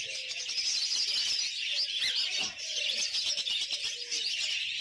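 Dense, continuous chirping of many caged small birds, lovebirds among them: many short calls overlapping without a break.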